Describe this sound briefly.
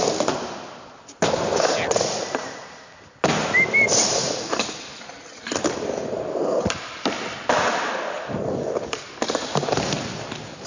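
Skateboard riding on wooden ramps.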